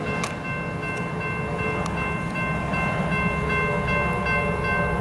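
Amtrak Silver Meteor passenger train approaching, its diesel locomotive rumbling low, with several steady high tones over it.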